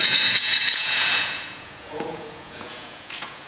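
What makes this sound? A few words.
weight plates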